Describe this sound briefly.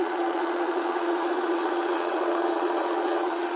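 Diesel engine of a JCB 3DX Plus backhoe loader running steadily under load while its rear backhoe arm digs soil.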